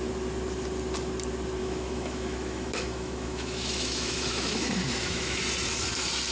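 A sharp click about two and a half seconds in. Then a Lego 9-volt train motor starts running, and the train rolls around plastic track with a steady high hiss-like rattle.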